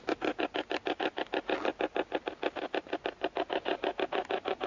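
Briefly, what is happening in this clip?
Ghost-hunting spirit box sweeping through radio frequencies.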